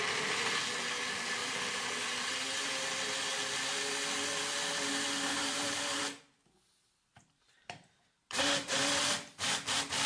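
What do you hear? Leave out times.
Immersion blender motor running in a plastic beaker, puréeing cooked tomato and vegetable sauce.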